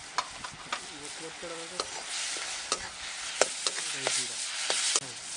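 A steel skimmer stirs frying onions and tomatoes in a steel kadai, knocking and scraping against the pan in a string of sharp clinks. The frying sizzle swells from about halfway through and cuts off suddenly near the end.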